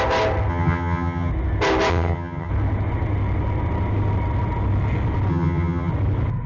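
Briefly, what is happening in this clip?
Diesel locomotive air horns sounding short chord blasts.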